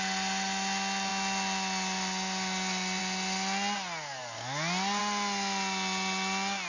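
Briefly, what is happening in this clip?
Two chainsaws.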